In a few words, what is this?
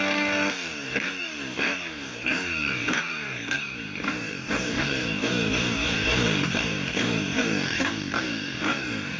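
motorcycle engine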